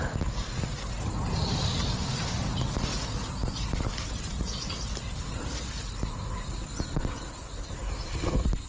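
Steady high-pitched insect chorus, with scattered sharp clicks and taps over it.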